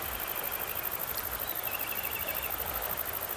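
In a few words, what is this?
river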